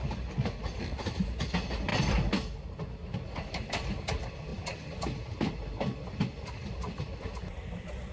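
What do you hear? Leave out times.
Moving passenger train of the Kanchanjunga Express heard from an open coach door: a steady running rumble with the wheels clattering over rail joints in repeated clicks, louder in a few surges.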